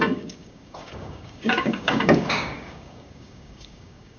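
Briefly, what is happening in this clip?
Light metallic clicks and clinks of a brake rotor and its small retaining bolt being handled on the wheel hub as the bolt is fitted by hand.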